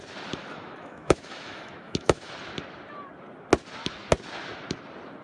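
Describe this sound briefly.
Fireworks firing shot after shot.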